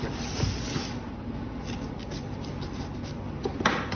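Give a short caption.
Box cutter scraping and slicing packing tape on a cardboard box.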